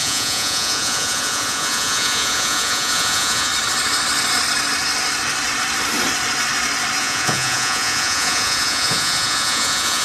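12-volt Harbor Freight 5,000 lb electric winch running steadily, winding in cable under load as it pulls the tower upright. A few brief squeaks come partway through.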